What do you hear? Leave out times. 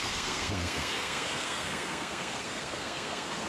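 Steady rush of water from a mountain stream.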